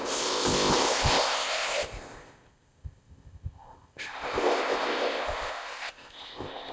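Surf washing onto a beach: two swells of rushing noise, each lasting about two seconds, with a quieter gap between them.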